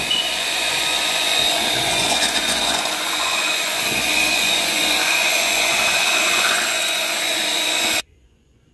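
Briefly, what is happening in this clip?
Small electric kitchen mixing appliance running steadily at one speed, beating the mango cheesecake filling.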